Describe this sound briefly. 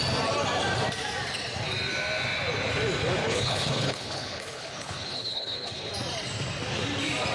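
Live basketball game sound in an echoing gym: a ball dribbling and bouncing on the hardwood, sneakers squeaking in short high squeals several times, and players and onlookers calling out.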